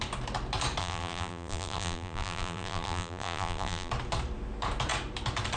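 Typing on a computer keyboard: quick runs of key clicks with brief pauses between them, as a file name is typed in.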